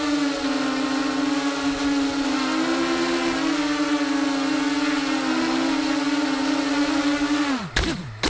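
FPV quadcopter's brushless motors and propellers whining steadily in a hover, the pitch wavering slightly as the throttle shifts. Near the end the pitch falls sharply and a few knocks sound as the quad sets down and the motors spool down.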